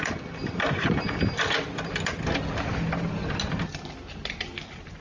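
Keys jangling and a key turning in a front-door lock, a run of sharp metallic clicks and ticks in the first two seconds or so. Near the end, only a few faint clicks.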